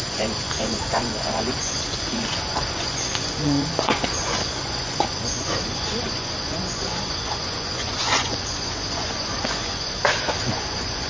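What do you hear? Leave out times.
Insects droning in a steady, high-pitched tone.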